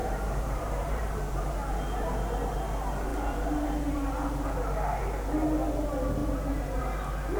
recorded in my hotel room - there were numerous political campaigns going on simultaneously in the town - the sound scape was fantastic!
recorded november 2007
Thanjavur, Tamil Nadu, India